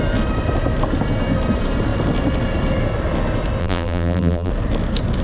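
Bicycle rolling over a wooden boardwalk: a steady rumble from the tyres running across the planks, mixed with wind on the microphone, with a few small clicks.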